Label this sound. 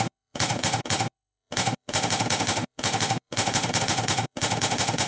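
typewriter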